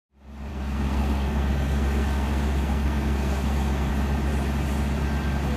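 Fire apparatus diesel engine running steadily, a deep, even hum with a steady hiss over it, cutting in suddenly about half a second in.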